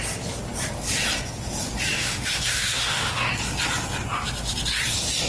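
Graphite pencil scratching faintly across drawing paper in a series of short, irregular sketching strokes.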